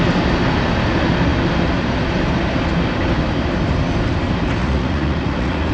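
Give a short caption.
Freight cars of a train, container-laden military flatcars, rolling by on the track.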